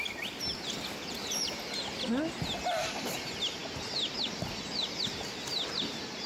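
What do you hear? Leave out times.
Chickens clucking and squawking as they are chased across a yard.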